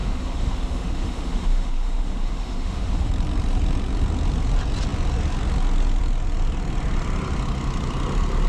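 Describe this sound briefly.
Wind buffeting the microphone of a handlebar-mounted action camera on a moving bicycle, a steady low rumble with no wind reduction applied.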